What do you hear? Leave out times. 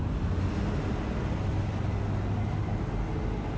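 Steady road traffic noise on a busy city street.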